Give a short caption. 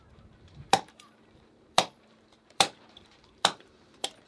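Hatchet chopping firewood.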